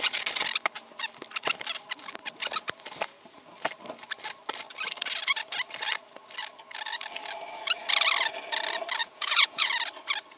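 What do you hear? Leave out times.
Cardboard being folded, creased and handled on a wooden workbench: a run of short, irregular scrapes, rubs and taps throughout.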